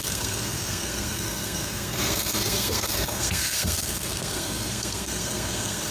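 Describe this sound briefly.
Water from a kitchen sink sprayer hissing into the sink as it rinses soap suds down the drain.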